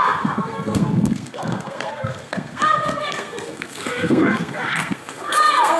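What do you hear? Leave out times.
Children's voices calling and chattering during play, with a few short knocks in between.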